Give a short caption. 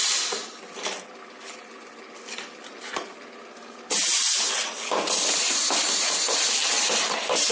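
Pneumatic cylinders on a flap wheel wrapping machine releasing compressed air.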